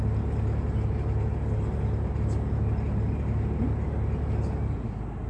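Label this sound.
boat engine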